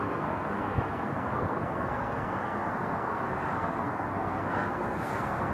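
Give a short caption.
Steady outdoor background noise: a low, even rumble.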